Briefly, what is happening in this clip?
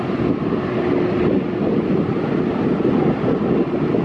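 Airbus A330 airliner's jet engines on landing approach and touchdown.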